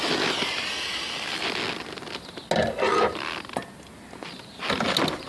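Handheld gas torch hissing steadily as it heats heat-shrink wire connectors, cutting off about one and a half seconds in. A few sharp clicks and clatters follow as the wiring and tools are handled.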